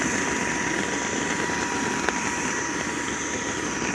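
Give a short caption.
Electric inflatable blower running steadily, a strong rush of air with a steady high whine, as it fills an inflatable movie screen.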